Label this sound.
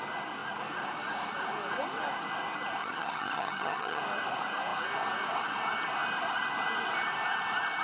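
siren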